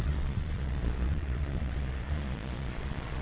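Wind buffeting the microphone of a camera on a moving vehicle, a steady low rumble, over the hiss of tyres on a wet road.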